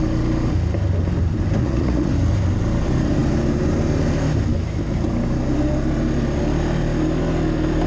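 ATV engine running steadily under way on a dirt trail, a constant drone with a brief dip about five seconds in.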